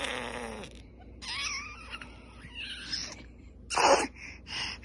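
A baby vocalizing: a breathy squeal falling in pitch at the start, then short gasping and grunting sounds, with sharper bursts near the end.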